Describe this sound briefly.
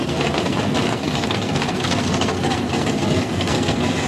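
Drag racing car's engine running at a steady idle, loud and even, with no revving.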